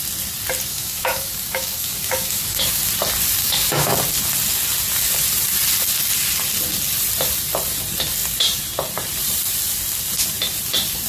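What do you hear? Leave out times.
Ginger, onion and garlic sizzling in hot oil in a metal wok, a steady hiss with scattered clicks and scrapes as a wooden spatula pushes them in and stirs them.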